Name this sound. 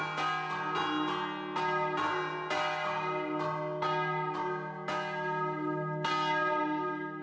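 church bells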